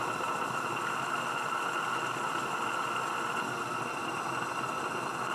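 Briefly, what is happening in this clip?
16mm-scale live steam model of a Baldwin 8-12D Mogul running on the bench with its wheels turning free, its cylinders giving a steady, fast chuff with steam hiss. It is fed live steam from a stationary boiler during a bench test.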